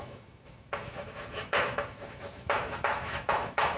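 Chalk scratching and tapping on a chalkboard in short strokes as words are written, starting about a second in.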